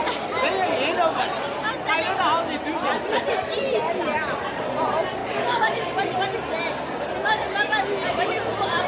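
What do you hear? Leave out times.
Crowd chatter: many people talking over one another, with some laughter close by.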